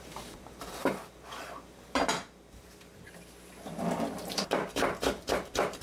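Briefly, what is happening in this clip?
Square-bladed kitchen knife slicing vegetables into thin strips on a plastic cutting board.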